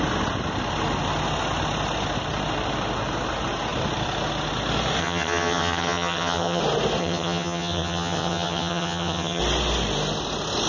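Street traffic noise with a motor vehicle's engine running steadily close by.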